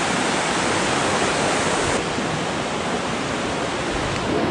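Mountain stream rushing over rocks: a steady wash of water noise.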